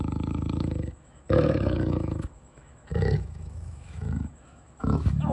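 Young black panther calling with its mouth wide open: two long calls of about a second each, then three shorter ones, cut off suddenly near the end.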